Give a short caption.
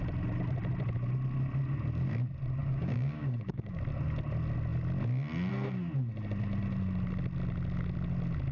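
Dirt bike engine running at a steady pitch under even throttle.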